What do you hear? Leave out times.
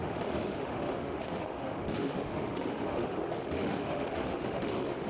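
Many fireworks going off at once: a continuous din of crackling with frequent sharp bangs.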